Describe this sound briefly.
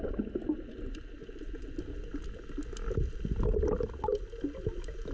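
Muffled underwater sound picked up by a submerged camera: water movement and bubbling gurgles over a low rumble, with a few low sliding tones.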